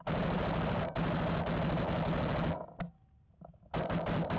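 Paintball marker firing rapid, close-range volleys of shots, very loud. One burst lasts a couple of seconds, a short pause follows about three seconds in, then a second burst starts.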